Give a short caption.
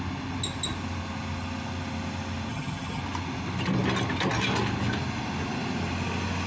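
Komatsu PC200LC-7 excavator's diesel engine running as it works its hydraulics.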